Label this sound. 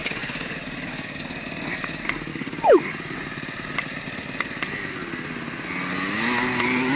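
motorcycle engine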